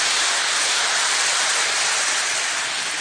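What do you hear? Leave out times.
Lionel Hudson 4-6-4 toy train running on three-rail O-gauge track, a steady rushing, rolling noise from the motor and wheels on the rails.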